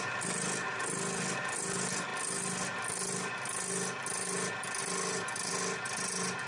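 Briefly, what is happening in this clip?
Wood lathe running, with a turning tool scraping and rasping against the spinning wood.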